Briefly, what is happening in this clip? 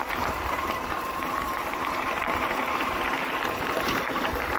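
Riese & Müller Delite GT e-bike being ridden over rough two-track: the mid-drive motor whirring, with tyre and ground noise, wind rumbling on the microphone, and frequent clicks and rattles from the bike and its loaded bags.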